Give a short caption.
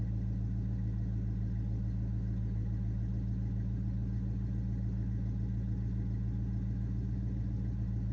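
Cold start of a 1995 Land Rover Defender 90's 3.9-litre V8.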